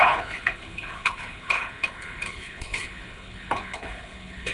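A ladle stirring rice, lentils and water in an aluminium pressure cooker, scraping and clinking against the pot at irregular moments.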